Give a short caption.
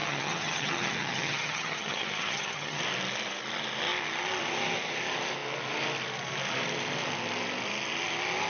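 Several demolition derby cars' engines running hard and revving, their pitch rising and falling over one another.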